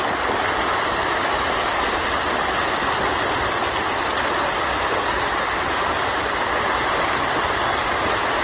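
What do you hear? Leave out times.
A crowd of farmed fish thrashing at the surface of a pond in a feeding frenzy over thrown-in feed, making a continuous mass of splashing water.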